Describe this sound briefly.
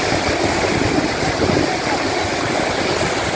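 Water rushing and splashing: first water running over a shallow bank into a reservoir, with wind on the microphone.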